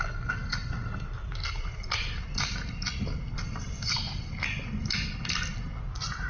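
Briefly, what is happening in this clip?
A person chewing food close to the microphone.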